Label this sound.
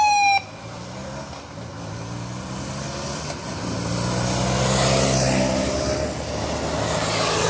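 police motorcycle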